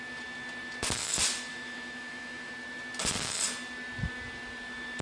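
MIG welder laying three short tack welds on a sheet-steel patch panel. Each is a brief burst of arc noise about half a second long, roughly two seconds apart, and the third runs on past the end.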